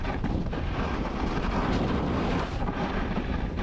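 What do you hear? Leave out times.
Snowboard sliding and carving over snow, a continuous rough scraping hiss picked up close to the board, mixed with wind buffeting the microphone. It drops briefly a few times as the board turns.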